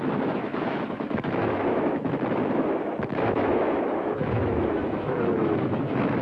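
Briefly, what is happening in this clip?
Battle noise of a military field exercise.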